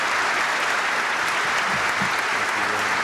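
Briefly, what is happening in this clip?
A large audience applauding steadily.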